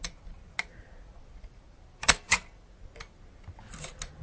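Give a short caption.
A 1930s folding camera being worked by hand: a series of sharp mechanical clicks, several in close pairs, with quiet gaps between.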